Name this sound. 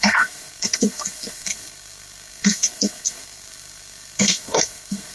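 clicks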